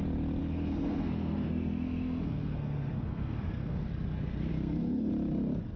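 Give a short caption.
Dirt bike engine running under load on a trail, its pitch rising and falling as the throttle is worked.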